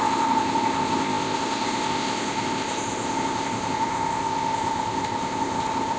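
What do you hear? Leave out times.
Steady machine hum with a constant high whine.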